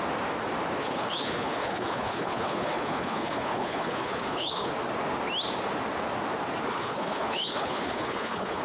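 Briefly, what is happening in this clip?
Bird calls.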